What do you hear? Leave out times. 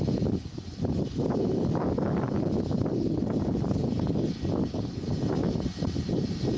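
Deutz-Fahr Agrotron 7250 TTV tractor working under load, pulling a rotary power harrow with a disc harrow through tilled soil: a loud, continuous diesel engine rumble, rough and uneven in level.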